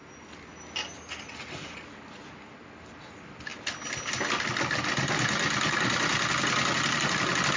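Sewing machine stitching a seam: after a quiet start with a couple of faint clicks, the machine starts about three and a half seconds in and speeds up to a fast, steady run.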